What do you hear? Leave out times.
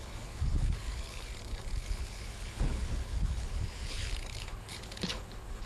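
Trials bike being hopped and ridden on pavement: creaking and clicking from the bike.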